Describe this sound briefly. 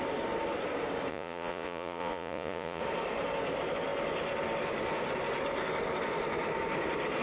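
G-scale model freight train running on an outdoor garden railroad.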